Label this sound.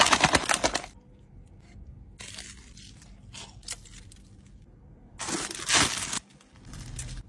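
foil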